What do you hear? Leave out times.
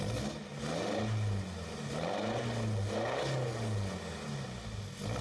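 Isuzu D-Max four-cylinder turbo-diesel engine revved over and over through an aftermarket turbo-back exhaust, heard at the tailpipe.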